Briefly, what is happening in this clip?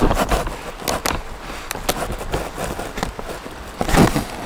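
Irregular knocks, clicks and rustling.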